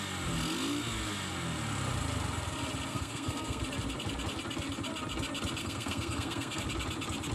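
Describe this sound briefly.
STX125 motorcycle's single-cylinder engine running, now that a new pulser coil lets it start.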